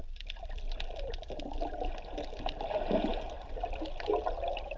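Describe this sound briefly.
Muffled water noise heard through an underwater camera housing.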